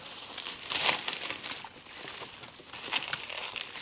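Clear plastic wrapping around a sphagnum-moss air layer crinkling as hands grip and work at it, in uneven rustles that are loudest about a second in.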